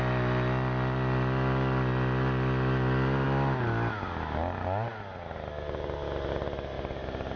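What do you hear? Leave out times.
Oshima 2P earth auger's 49.9 cc single-cylinder two-stroke engine running at high, steady speed as the auger bores into the soil.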